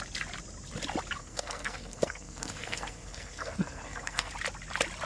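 Water sloshing and trickling in small, irregular splashes and drips, with scattered short clicks.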